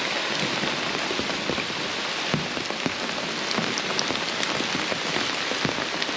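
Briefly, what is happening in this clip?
Heavy rain falling steadily: a dense, even hiss of rain with many small close drop hits.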